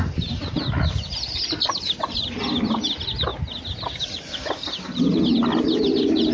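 Chicks and ducklings peeping continuously in a crate, a rapid stream of thin, high, downward-sliding cheeps. About four and a half seconds in, a louder low steady drone sets in and holds under the peeping.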